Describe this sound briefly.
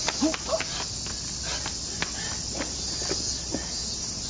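Cicadas singing.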